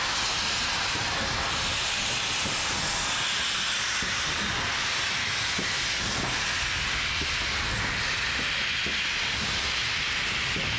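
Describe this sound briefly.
GWR Castle class four-cylinder 4-6-0 steam locomotives passing slowly in line, giving a loud, steady hiss of steam from their open cylinder drain cocks over a low rumble.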